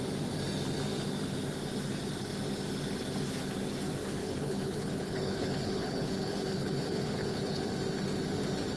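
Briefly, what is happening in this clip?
Shrimp in garlic butter boiling hard in a covered frying pan: a steady bubbling hiss with a low, even hum underneath.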